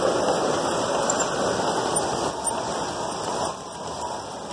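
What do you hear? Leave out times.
Emmett Kelly Jr. Ringmaster toy train set running around its track loop, wheels rattling and clicking irregularly over the rails as the cars pass.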